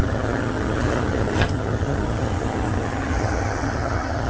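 Mitsubishi 6G72 V6 engine idling steadily, with a single sharp click about one and a half seconds in.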